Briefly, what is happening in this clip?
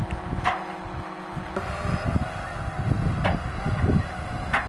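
An engine running steadily.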